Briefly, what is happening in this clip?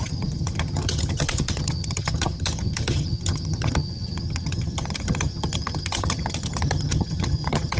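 Crackling wood fire: a fireplace ambience track of logs burning, with many irregular pops and snaps over a low rumble.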